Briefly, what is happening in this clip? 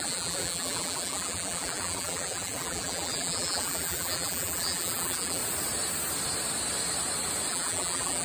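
Flowing river water, a steady even rush without breaks.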